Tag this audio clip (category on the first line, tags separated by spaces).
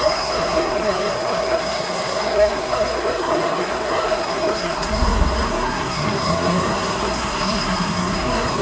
Sound effects > Objects / House appliances
distance home run turn-off turn-on vacuum vacuum-cleaner